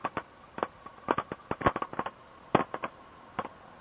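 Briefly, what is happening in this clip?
Irregular sharp pops and clicks, about a dozen, coming through a Sena motorcycle helmet intercom's narrow-band audio, over a faint steady tone.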